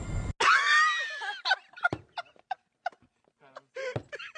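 A shrill, gliding shriek, then a rapid choppy cackle, as the Green Goblin swoops in on his glider. A low rumble cuts off abruptly just before the shriek.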